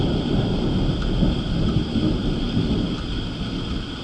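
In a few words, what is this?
thunder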